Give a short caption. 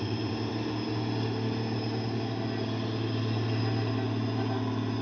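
Mitsubishi Fuso 6x2 truck's diesel engine running steadily under load as the loaded truck drives past.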